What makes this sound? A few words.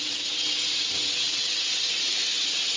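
flowing water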